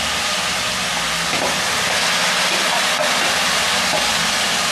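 Chopped yardlong beans sizzling steadily in a hot frying pan. A steel spoon scrapes and stirs them, with light clicks every second or so.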